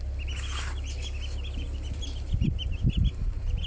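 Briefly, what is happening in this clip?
Young chicks and ducklings peeping: many short, high cheeps in quick, irregular runs over a steady low rumble.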